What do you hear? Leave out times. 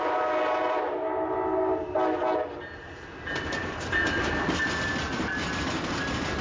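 Amtrak Siemens ALC-42 Charger diesel locomotive sounding its multi-chime horn in one long blast.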